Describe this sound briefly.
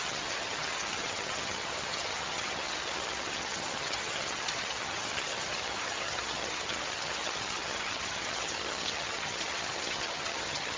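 Steady rainfall: an even hiss of rain with scattered sharper taps of single drops landing.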